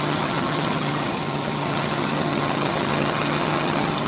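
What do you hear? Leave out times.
Grillo Climber 9.21 ride-on mower running steadily as it cuts tall, lush grass.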